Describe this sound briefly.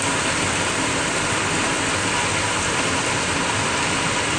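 Chicken and carrot strips sizzling in a hot frying pan as soy sauce is poured in: a steady, even hiss.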